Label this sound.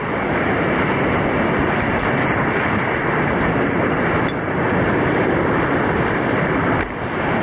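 river rapids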